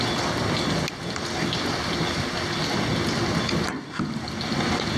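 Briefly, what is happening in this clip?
Steady heavy rain falling.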